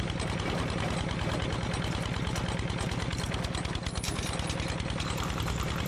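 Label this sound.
small motor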